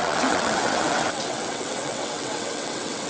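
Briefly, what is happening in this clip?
JNR Class D51 steam locomotive D51 498 moving slowly with a steady hiss of steam.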